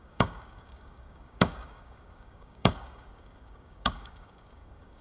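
Wetterlings Forest Axe chopping into the trunk of a dead standing tree: five sharp blows, a little over a second apart.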